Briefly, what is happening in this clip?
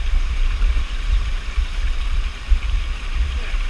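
Small stream trickling and splashing over rocks in a low cascade, a steady watery hiss, with a fluctuating low rumble of wind or handling on the microphone underneath.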